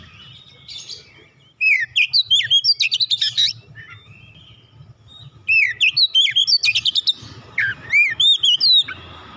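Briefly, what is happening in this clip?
Oriental magpie-robin (kacer) singing in bursts of rapid, varied whistled notes and slurred sweeps, with short pauses between the phrases and a couple of harsh, scratchy notes mixed in.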